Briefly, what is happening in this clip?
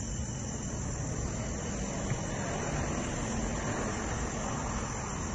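A steady night-time chorus of crickets chirping.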